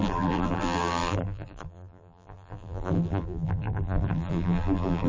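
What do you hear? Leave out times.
Underwater sound heard through a diver's camera: a steady low rumble with scattered crackling clicks.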